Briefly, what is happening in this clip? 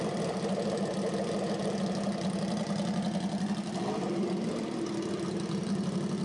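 Brand-new Norton motorcycle engine running at idle on its very first start after assembly, steady and loud.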